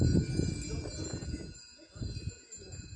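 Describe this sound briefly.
Wind chimes tinkling, a cluster of thin, sustained high tones.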